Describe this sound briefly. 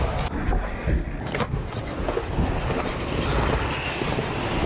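Skateboard wheels rolling over rough concrete, with a deep rumble, broken several times by sharp pops and clacks of the board hitting the ground as tricks are popped and landed.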